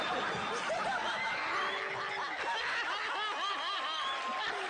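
A crowd of people laughing hard together, many voices overlapping, with hand clapping mixed in.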